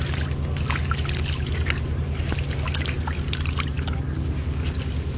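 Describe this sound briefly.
Shallow muddy floodwater splashing.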